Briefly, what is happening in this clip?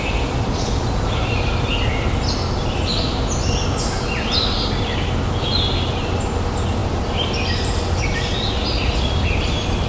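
Wild birds calling and singing in a forest, many short chirps and trills, some rising or falling, overlapping throughout, over a steady low background noise.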